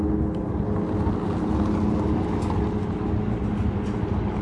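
A formation of helicopters flying low overhead: steady, loud rotor and turbine engine noise with a low rumble and a few steady tones.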